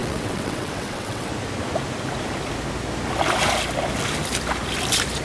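Bare feet wading through shallow lake water: a few quick splashing steps in the second half, over a steady low background noise.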